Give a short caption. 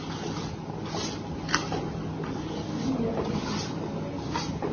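A hand mixing dry spice powders in a stainless steel bowl: a series of soft rustling, scraping strokes as the fingers work through the powder and along the steel.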